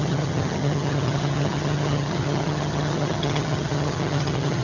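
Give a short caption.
Cabin ride noise of a 2020 Gillig BRT hybrid-electric transit bus under way: a steady rush of running noise with a low drivetrain hum.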